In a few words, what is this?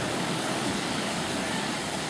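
lake waves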